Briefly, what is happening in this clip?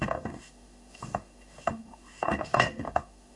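Fingers and long false nails scraping and tapping against a metal frying pan while picking out pieces of fried bread. The clinks and scrapes come irregularly, a few at a time.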